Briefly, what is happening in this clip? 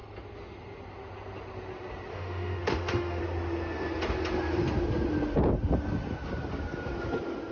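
Electric commuter train running into the platform, its motor whine falling in pitch as it slows. The rumble builds as it comes close.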